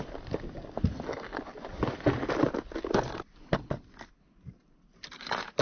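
Fishing tackle being handled: a clear plastic tackle box of hooks and lures is opened and rummaged through, giving a string of small plastic clicks, rattles and scrapes, with a short lull partway through.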